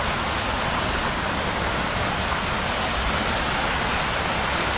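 Steady outdoor background hiss, even throughout, with no distinct events.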